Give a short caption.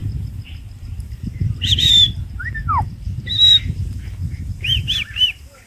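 Rose-ringed parakeet (Indian ringneck) calling: short, sharp chirps and whistles in little clusters with pauses between.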